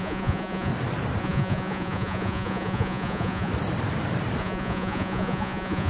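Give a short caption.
Muddy floodwater of the Deg nullah in spate, rushing with a steady, loud roar.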